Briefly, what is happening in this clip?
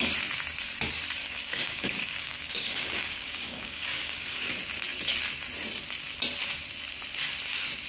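Fried rice sizzling in a hot pan while a spatula stirs and tosses it.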